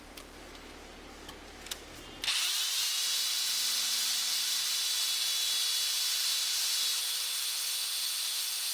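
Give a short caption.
Electric drill turning a bit in a broken steel bolt set in a cast engine mount.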